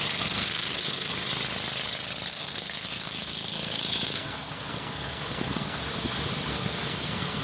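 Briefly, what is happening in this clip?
Kubota crawler combine harvester's diesel engine running as the machine moves.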